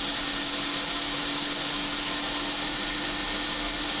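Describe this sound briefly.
Hot-air heat gun blowing steadily while a small chip is reflowed onto a circuit board.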